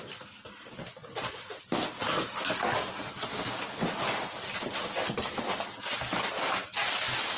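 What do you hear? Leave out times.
Cardboard box being opened and handled, with scattered knocks and scrapes.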